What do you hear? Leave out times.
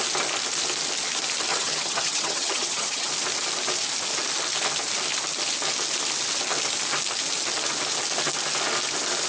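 Rain falling and dripping steadily: a dense, even wash of many small drops, each landing as a fine tick.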